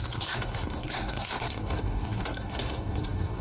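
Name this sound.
foil wrapper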